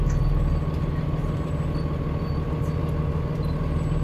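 Transit bus engine running as the bus creeps slowly forward, heard from inside the cabin: a steady low drone with a faint, thin whine above it.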